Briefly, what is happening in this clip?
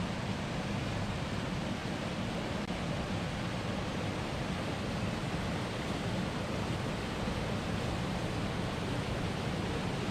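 Steady, unbroken rush of running water, even in level throughout.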